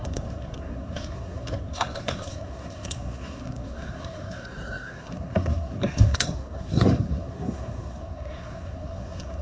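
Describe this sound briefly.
Clicks and clunks of a Minn Kota trolling motor's bow mount as the motor is swung down and locked into its stowed position. The knocks are scattered.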